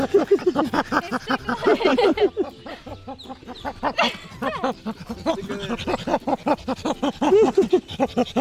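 Young chimpanzee's rapid, rhythmic play-panting laughter while being tickled, several short pants a second, easing briefly about three seconds in before picking up again.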